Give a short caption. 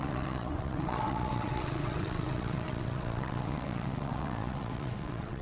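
Steady low rumble of distant motor traffic, with a faint engine hum under it.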